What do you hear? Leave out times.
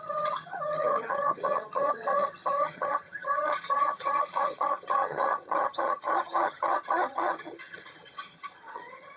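Domestic chickens calling.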